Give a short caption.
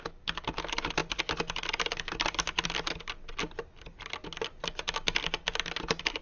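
Continuous fast typing on a Keychron K8 mechanical keyboard with tactile Gateron Brown switches and ABS keycaps: a dense stream of key clacks with a few brief pauses.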